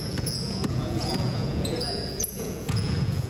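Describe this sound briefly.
A basketball bouncing on an indoor court floor during play, with the squeak of sneakers, echoing in a large gym. Players call out and laugh over it.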